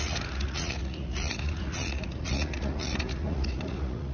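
Aerosol spray-paint can spraying black paint in short hissing bursts, about two a second, with a brief pause near the end. This is the first coat going on a welded steel steering-damper bracket.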